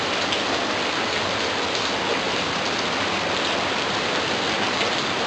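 Steady rain falling, with a few single drops standing out from the hiss.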